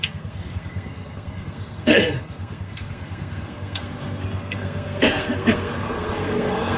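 A man coughing: one hard cough about one and a half seconds in, then two quick shorter ones later.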